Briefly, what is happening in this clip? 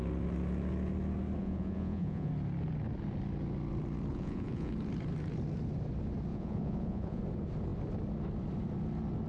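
Motorcycle engine running under way.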